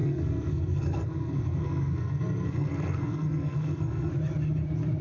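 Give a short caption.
A loud, steady low rumble like a motor or fan running.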